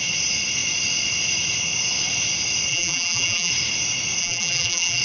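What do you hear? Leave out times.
Night chorus of crickets and katydids (cha chas), a steady high trilling made of several insect songs at different pitches.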